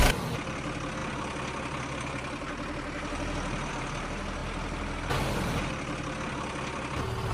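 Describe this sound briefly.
Small birds chirping in repeated short phrases.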